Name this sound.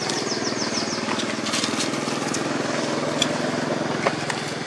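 engine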